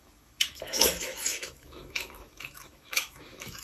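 Close-up sounds of eating rice and curry by hand: wet chewing in separate bursts, the loudest about a second in.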